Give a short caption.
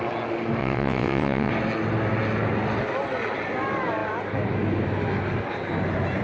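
Steady low drone of heavy engines, with people's voices over it.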